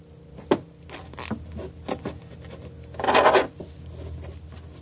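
A plastic zip tie pulled tight through its ratchet: a short zip about three seconds in, the loudest sound here, after a few light clicks and handling noises.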